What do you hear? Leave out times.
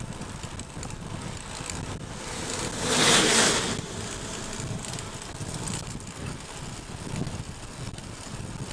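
Road bike rolling along a wet road in the rain: a steady hiss of tyres on the wet surface, with spray and wind.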